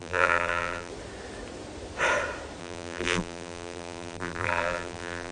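A man blowing his breath hard into his cupped, gloved hands to warm them against the cold, four breaths with pauses between. Near the end a steady hiss of TV-static noise cuts in abruptly.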